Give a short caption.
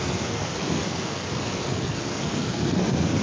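Strong dust-storm wind: a steady rushing hiss.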